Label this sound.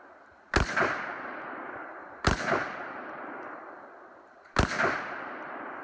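rifle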